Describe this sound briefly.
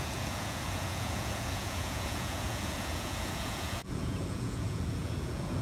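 Water pouring over a small weir into a paved drainage channel, a steady splashing rush.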